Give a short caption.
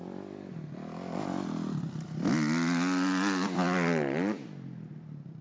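2007 Kawasaki KX250F four-stroke single-cylinder dirt bike engine revving up and down through the gears, getting loud several times as the bike comes close and fading between.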